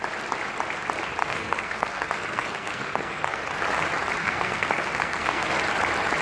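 Audience applauding, with one pair of hands clapping close by at about five claps a second; the applause swells about three and a half seconds in.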